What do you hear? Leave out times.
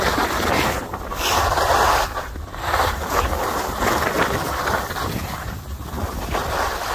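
Skis hissing over snow and wind rushing across the microphone during a downhill run, with a steady low rumble of wind buffeting.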